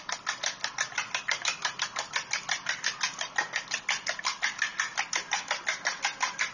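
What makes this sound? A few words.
egg beating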